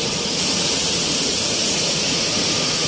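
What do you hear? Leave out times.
Flour mill machinery running steadily: an even, high-pitched hiss and whine with no breaks, with faint steady tones beneath it.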